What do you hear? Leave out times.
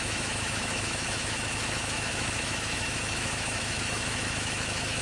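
2013 Ford Ranger diesel engine idling, really loud and steady with a high-pitched whine over it; the engine is misfiring, which the mechanic traces to cylinders one and two.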